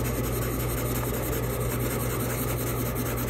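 Brown colored pencil rubbing on paper in many quick short strokes, a faint continuous scratching as it shades darker areas of a drawing.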